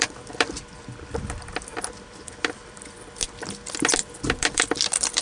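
Scalpel slitting the blue plastic sleeve on an aluminium electrolytic capacitor can, then the sleeve being peeled off: scattered clicks and scrapes, turning to a dense run of crackling near the end as the sleeve comes away.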